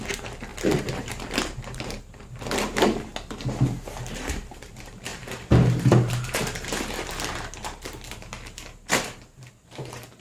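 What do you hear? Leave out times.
Thin clear plastic toy bag crinkling and crackling in irregular bursts as small hands pull and twist at it to get it open.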